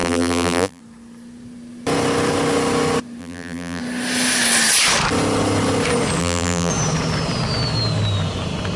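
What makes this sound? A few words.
truck engine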